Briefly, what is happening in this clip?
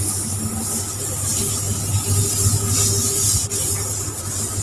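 Coarse green scouring pad scrubbing a smooth white kitchen countertop, a continuous scratchy rubbing with a couple of brief pauses. It is working off a stubborn stain loosened by a degreaser spray, with light pressure.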